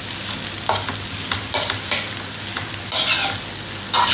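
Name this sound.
spatula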